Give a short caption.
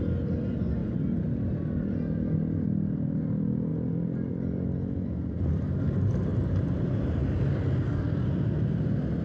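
Motorcycle engine running under way in traffic, with rushing wind and road noise on the rider's microphone.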